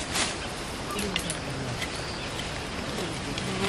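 Leafy plants rustling, with small snaps as leaves and stems are picked by hand. A faint low voice is heard from about a second in.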